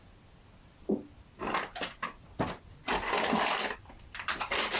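Hands rummaging in a cardboard shipping box: packaging rustles and crinkles, with scattered clicks and knocks. The rustling is loudest about three seconds in.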